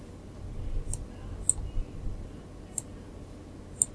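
A few faint, sharp computer mouse clicks, spaced about a second apart, over quiet room noise.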